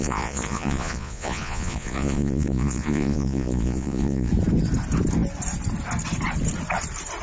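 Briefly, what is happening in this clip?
Kangal dogs growling while they wrestle, in rough low bursts that swell and fade several times, with paws scuffing and clicking on dry dirt.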